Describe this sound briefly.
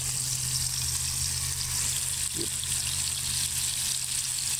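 Catfish fillets frying in hot oil in a frying pan over a wood-fired hobo stove: a steady, even sizzle, with a steady low hum underneath and a couple of faint ticks.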